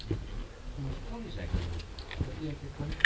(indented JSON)
{
  "date": "2011-08-10 00:08:00",
  "description": "At a house on the opposite street side of the church. A group of uniformed man ringing the bell at the house and talk to the owner. Motorbikes pass by and the church bells start to ring.\nSchlindermanderscheid, Haaptstrooss\nBei einem Haus gegenüber der Kirche. Eine Gruppe von uniformierten Männern betätigt die Klingel an der Tür und spricht mit dem Besitzer. Motorräder fahren vorbei und die Kirchenglocke beginnt zu läuten.\nSchlindermanderscheid, Haaptstrooss\nDans la rue, près d’une maison de l’autre côté de l’église. Un groupe d’hommes en uniforme appuie sur la sonnette et discute avec le propriétaire. Des motards passent et les cloches de l’église commencent à sonner.",
  "latitude": "49.93",
  "longitude": "6.06",
  "altitude": "389",
  "timezone": "Europe/Luxembourg"
}